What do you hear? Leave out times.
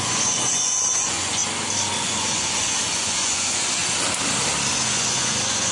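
An auto rickshaw's small engine running on the move, heard from inside the open-sided cab over wind, road and traffic noise; the engine note shifts up and down as it changes speed.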